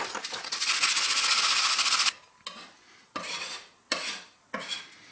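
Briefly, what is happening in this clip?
Knife parts handled on a wooden workbench: sharp clicks and knocks of metal and wood pieces being picked up and set down.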